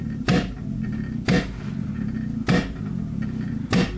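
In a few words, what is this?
hydraulic pump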